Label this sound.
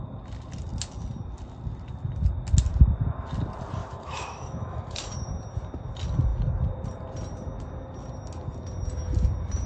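handling noise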